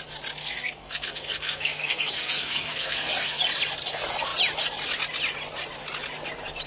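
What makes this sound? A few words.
birds and insects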